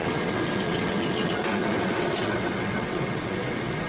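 Drill press running with a 9/16-inch Roto-Cut hole cutter boring through the plastic calf section of an AFO: a steady machine hum under cutting noise, with a few sharp clicks and knocks.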